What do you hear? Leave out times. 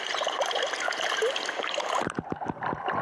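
Water trickling and splashing into a trout-rearing tank from an inflow pipe.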